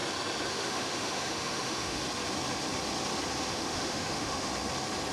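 BWD5-40 stainless-steel variable-speed booster pump running hard at high flow, about 6,000 litres an hour at 2.5 bar on about 1.1 kilowatts. It makes a steady rushing hiss of water through the pipework and valves, with a faint steady whine.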